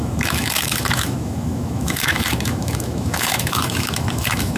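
Clear plastic shrink-wrap around a pair of turkey salt and pepper shakers crinkling as they are turned in the hands, in three short bouts.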